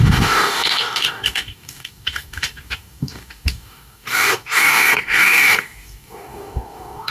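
Small clicks and taps of an e-liquid bottle and a rebuildable dripping atomizer being handled while the coil is dripped. About halfway through come three short airy hisses, then a softer one near the end: breath drawn through the vape and blown out as vapour.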